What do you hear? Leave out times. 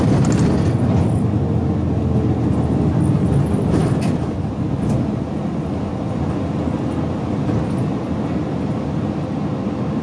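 City route bus heard from inside the cabin while driving: the engine running steadily, with light clicks and rattles from the cabin.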